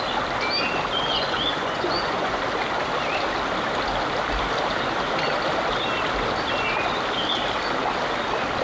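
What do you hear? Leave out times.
River water running steadily, an even rushing with many small high chirps scattered through it.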